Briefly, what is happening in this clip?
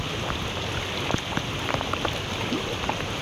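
Heavy typhoon downpour falling onto floodwater, a steady hiss with scattered sharp ticks of individual drops.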